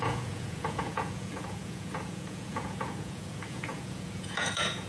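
Metal spoons ticking and clinking against a steel kadai of boiled milk as it is stirred: a scatter of light ticks, with two louder clinks near the end.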